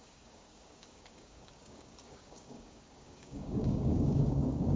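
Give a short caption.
Thunder: a low rumble fading out.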